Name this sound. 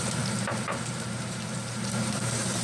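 sizzling food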